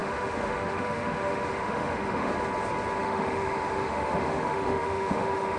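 A JR 115 series electric train's motor car running at a steady speed, heard from inside the car: a constant rumble of wheels on the rails, with a steady whine from the traction motors and gearing.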